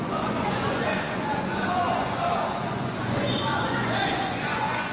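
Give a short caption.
Spectators and cornermen shouting and calling out throughout a kickboxing bout, with occasional sharp thuds.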